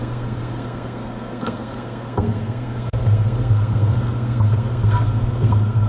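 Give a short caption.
Low rumble of an office room.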